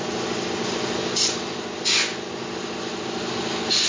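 An engine running steadily, cut by three short bursts of hissing, the last the loudest and longest.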